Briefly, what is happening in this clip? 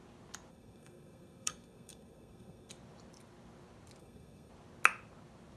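A person chewing a microwaved mini pizza close to the microphone: scattered soft crunches and mouth clicks.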